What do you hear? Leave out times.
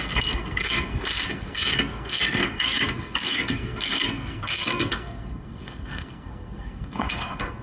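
Hand socket ratchet clicking as it tightens a lug nut, pulling a new wheel stud into the hub.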